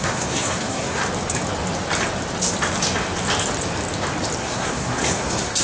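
Rain falling, a steady hiss with close drops ticking at irregular intervals, a few a second.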